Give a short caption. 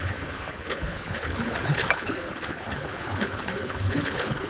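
Road and traffic noise from riding a two-wheeler along a town street: a steady rush of wind and engine with scattered knocks.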